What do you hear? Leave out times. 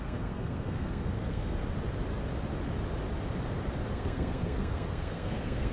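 Aharbal waterfall and the Veshaw River's rapids rushing steadily through a rocky gorge.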